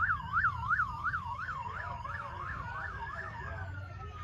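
Police siren in fast yelp, sweeping up and down about three times a second, which stops about three and a half seconds in while a slow rising-and-falling wail carries on. A low engine rumble runs underneath.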